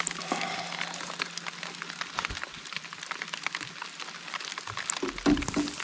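Rain falling, with many scattered drop ticks. A faint steady hum stops about two seconds in, and a louder thump comes near the end.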